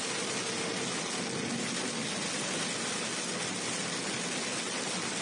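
Heavy rain hitting a moving car's roof and windscreen, mixed with tyres hissing on the waterlogged road, heard from inside the car as a steady, dense wash of noise.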